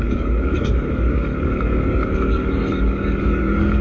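Rally car engine running under load, heard from inside the cabin at a fairly steady pitch over heavy tyre and gravel rumble. Two sharp ticks near the start.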